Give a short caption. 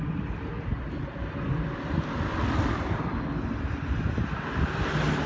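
Street traffic: vehicles pass by.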